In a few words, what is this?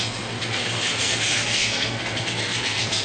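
canary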